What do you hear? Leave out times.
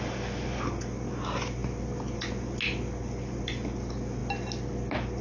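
Metal spoon scooping thick porridge from a ceramic bowl, with soft eating sounds and scattered light clicks.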